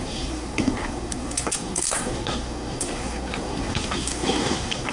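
Close-up mouth sounds of a person slurping in a long chow mein noodle and chewing: scattered wet clicks and smacks, the loudest cluster about two seconds in.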